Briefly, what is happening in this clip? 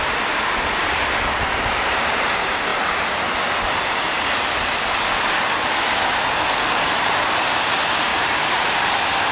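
Boeing 777-300ER's GE90 turbofan engines on final approach and landing, a steady rushing jet noise, with a few short low thumps.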